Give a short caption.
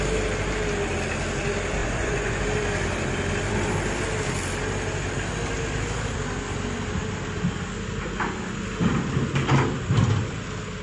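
Hitachi hydraulic excavator's diesel engine running under load, its note wavering as the machine works and slowly easing off.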